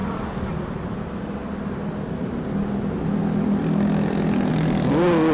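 Motorcycle engine running steadily while riding, under a steady wind rush. Near the end a louder engine note jumps up in pitch and then slowly falls.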